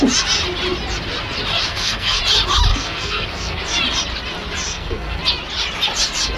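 Many finches chirping together: short, high, downward-sweeping calls overlapping all the while.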